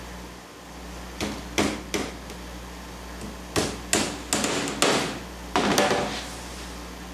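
Hammer driving tacks through canvas into wooden stretcher bars: sharp taps in short clusters of two to five, with pauses between the clusters.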